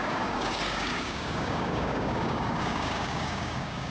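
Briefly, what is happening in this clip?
Heavy lorries, Volvo FH and Scania tractor units, driving past one after another on a wet road: diesel engines and tyre spray swelling and fading as each passes.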